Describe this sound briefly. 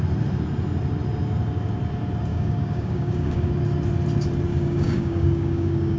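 MAN Lion's City city bus's diesel engine idling steadily as a low rumble.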